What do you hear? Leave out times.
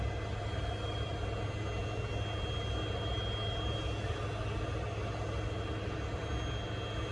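Boeing 727's Pratt & Whitney JT8D turbofan engines running steadily, heard from inside the cockpit: a constant high whine over a low hum.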